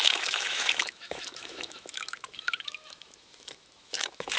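A stream of water pours into a plastic tub of rose hips and stops about a second in. Drips and small splashes follow, then a few sharper splashes near the end as a hand stirs the wet rose hips.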